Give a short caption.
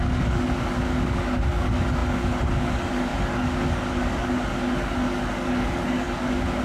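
Steady mechanical hum holding two low tones, the lower one cutting in and out.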